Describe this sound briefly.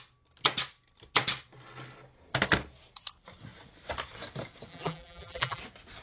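Pneumatic narrow-crown stapler firing staples into the wooden ends of beehive frames held in an assembly jig.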